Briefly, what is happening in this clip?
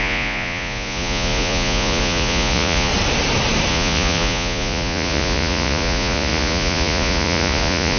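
Roaring white water of the Kaveri at Hogenakkal falls and rapids, running high after continued rain in its catchment: a loud, steady rush.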